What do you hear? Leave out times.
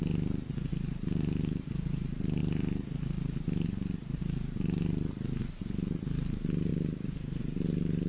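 A ginger kitten purring steadily as it dozes off.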